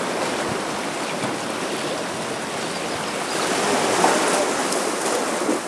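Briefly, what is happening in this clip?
Shallow sea water washing and lapping.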